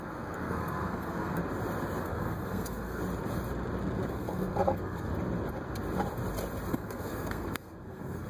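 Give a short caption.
Car driving on a snow-covered road, heard from inside the cabin: a steady rumble of tyres on packed snow along with engine noise.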